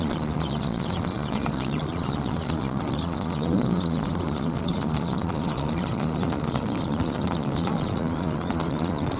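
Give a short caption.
Steady outdoor ambience in rain by a river.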